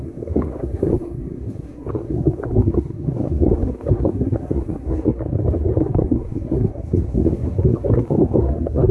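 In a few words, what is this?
wind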